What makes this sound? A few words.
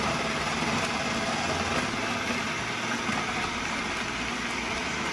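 food processor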